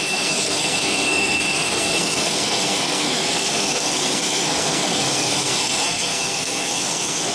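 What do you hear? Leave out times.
Automatic submerged arc welding machine running along a steel beam: a steady hiss with a thin high whine that drops in and out.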